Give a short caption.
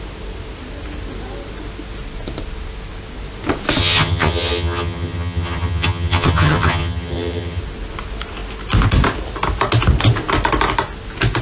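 Typing on a computer keyboard.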